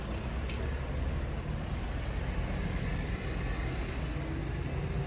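Street traffic: a steady low rumble of motor vehicles on the road, with an engine tone rising and falling faintly in the second half.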